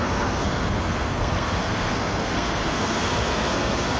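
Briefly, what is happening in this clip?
Steady outdoor hiss and rumble of wind on the microphone mixed with distant city traffic.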